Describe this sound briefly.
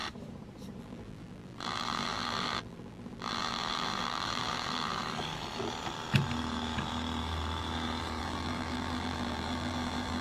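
Small electric motor of a 1990 Hallmark Children's Express light-and-motion ornament whirring steadily as it drives the toy train around inside the globe.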